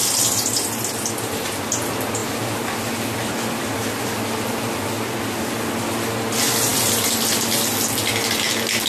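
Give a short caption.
Hot oil sizzling in a metal wok as whole spices are dropped in, with sharp crackling spits.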